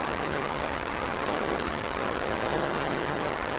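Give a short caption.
Steady hiss of a heavy rain and hail storm falling.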